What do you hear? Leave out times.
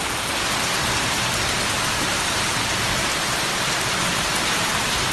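Heavy rain falling steadily, an even unbroken hiss of a downpour.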